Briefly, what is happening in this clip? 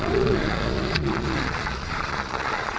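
Mountain bike descending a dirt forest trail, heard from a camera on the bike: a steady rush of wind and tyre noise with the rattle and knocks of the bike over bumps and roots.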